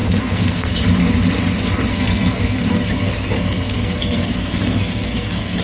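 Water draining from a filled kitchen sink, rushing steadily down the drain tailpiece and pipe. This is a leak test of the resealed cup drain. A faint tick sounds about half a second in.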